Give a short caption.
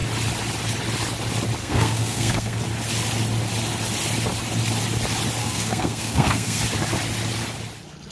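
Yamaha outboard motor running with a steady low hum as the boat moves, with wind buffeting the microphone and water rushing past the hull.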